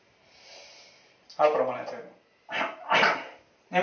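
Marker pen briefly scratching on a whiteboard, followed by a man's drawn-out spoken syllables.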